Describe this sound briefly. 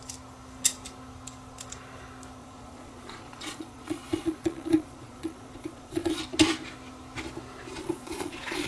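Scattered clicks, taps and knocks of hands working wires and parts inside a wooden speaker cabinet.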